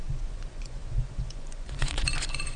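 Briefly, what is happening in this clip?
Glass mason jars and their metal lids clinking.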